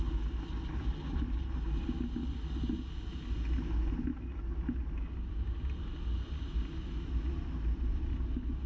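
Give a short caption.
Wind rushing over the microphone of a wing-mounted camera on a hang glider in flight: a loud, steady low rumble of air noise.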